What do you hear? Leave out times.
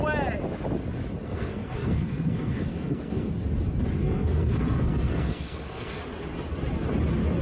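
Passenger train rolling along the track: a steady rumble of wheels on rail that swells and eases, with voices in the background.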